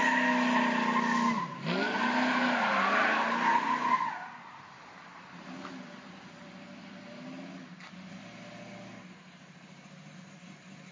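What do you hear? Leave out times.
1970 Chevy Nova SS's 393 stroker V8 held at high revs while the rear tires spin and squeal through donuts, the revs dipping and climbing again several times.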